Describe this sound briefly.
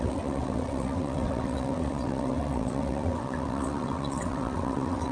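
Aquarium pump running: a steady low hum with scattered faint drips and ticks of water.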